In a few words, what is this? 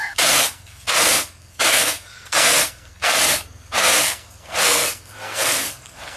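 scraping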